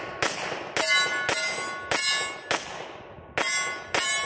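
Seven quick suppressed shots from a 10mm Hi-Point pistol, about one every half second with a short pause near the three-second mark. Each shot is followed by the clang of a steel target ringing and fading.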